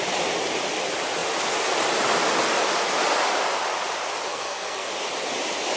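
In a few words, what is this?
tank water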